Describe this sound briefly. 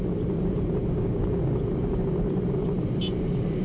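Steady low rumble of a car's engine and road noise heard from inside the cabin.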